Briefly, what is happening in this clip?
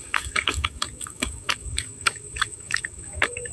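Close handling noise of a just-caught fish and fishing line being taken in hand: irregular sharp clicks and crackles.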